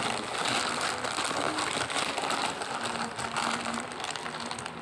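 Plastic courier mailer bag crinkling as it is handled, in quick irregular rustles; it cuts off abruptly shortly before the end.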